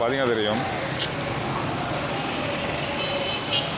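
Steady road traffic noise on a city street, after a brief voice at the start.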